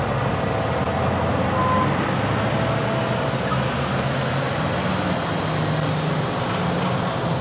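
Front-load garbage truck's diesel engine running steadily as the truck manoeuvres back and forth at a dumpster, rising a little in pitch about halfway through.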